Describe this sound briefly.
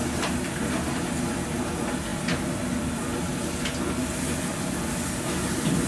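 Ground pork frying in chili oil in a large wok, a steady dense sizzle with a low rumble underneath, while the chili-pork topping for Taiwan ramen cooks.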